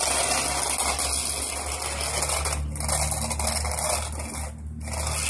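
Electric RC car running on the driveway, its motor and tyres making a steady hiss that cuts out briefly twice when the throttle is let off.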